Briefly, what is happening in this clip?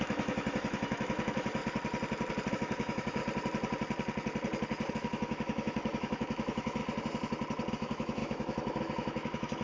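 Small engine of a homemade go-kart running steadily at an even speed.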